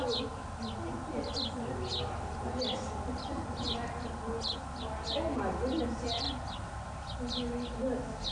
Burland Croft Trail, Trondra, Shetland, UK - Rooster on the Burland Croft Trail
This is a recording of the rooster that lives on the Burland Croft Trail; an amazing place run by Tommy and Mary Isbister. Tommy and Mary have been in Trondra since 1976, working and developing their crofts in a traditional way. Their main aim is to maintain native Shetland breeds of animals, poultry and crops, and to work with these animals and the environment in the tried-and-tested way that kept countless generations of Shetlanders alive in the past. The Burland Croft Trail is open all summer, and Mary and Tommy were incredibly helpful when I visited them, showing me around and introducing me to all their animals and also showing me some of the amazing knitwear produced by both Mary, Tommy and Mary's mothers, and their daughter, showing three generations of knitting and textile skill.
Shetland Islands, UK, 5 August 2013, 16:16